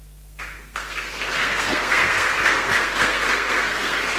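Audience applauding, starting about a second in and keeping on.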